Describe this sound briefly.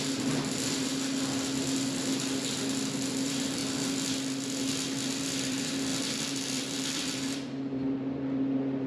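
Electric arc welding: the arc crackles steadily over a constant hum.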